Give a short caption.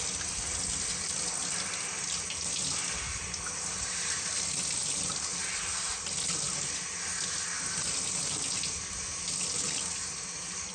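Kitchen faucet spray running over a vacuum filter held under the stream and splashing into the sink, a steady hiss that wavers in loudness as the filter is turned in the water. The filter is being rinsed of dish soap until the water runs clear.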